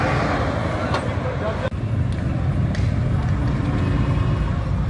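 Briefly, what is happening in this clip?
A car burning.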